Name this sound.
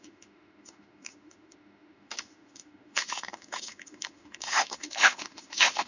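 card pack wrapper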